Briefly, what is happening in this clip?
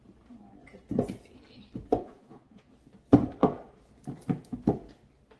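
A large cardboard presentation box being handled on a kitchen countertop: scattered knocks, taps and scrapes of the box and its lid.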